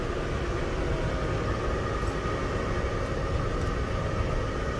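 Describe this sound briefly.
Fendt 720 tractor running steadily while plowing snow: a low rumble with a faint, steady high whine over it.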